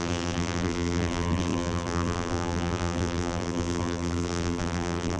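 Steady rush of churning water in a river-rapids ride channel, a constant noise with a heavy low rumble.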